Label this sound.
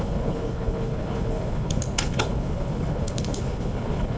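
computer keyboard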